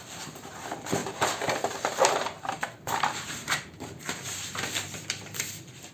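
Paper and cardboard rustling and scraping as hands press and rub a glued cardboard piece down onto a sheet of black paper, with irregular handling noises that thin out near the end.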